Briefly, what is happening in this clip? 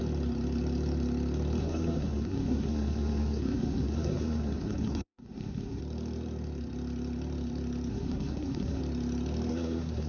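Triumph Trident 660's inline three-cylinder engine, breathing through a full aftermarket exhaust system, cold-started.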